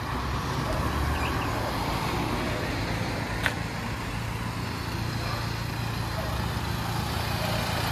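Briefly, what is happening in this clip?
Street ambience of road traffic.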